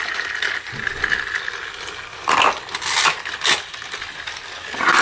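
Hard plastic toy train set pieces being handled: a few sharp clacks and knocks as the plastic volcano balls are set onto the toy volcano, over a faint steady high hum.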